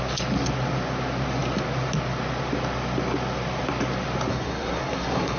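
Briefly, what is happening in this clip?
Scattered light clicks and taps as a plastic relay module and its wires are handled on a work mat, over a steady low hum.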